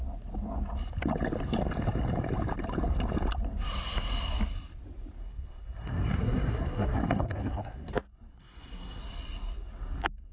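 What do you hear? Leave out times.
Scuba diver's breathing heard through an underwater camera.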